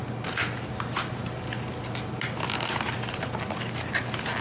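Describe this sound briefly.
Plastic blister-pack toy packaging being opened by hand: irregular crinkling, tearing and sharp plastic clicks.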